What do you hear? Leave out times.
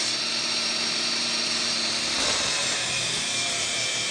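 RIDGID miter saw motor spinning up with a rising whine, running at a steady high whine while the blade cuts through a wooden board for a 45-degree miter.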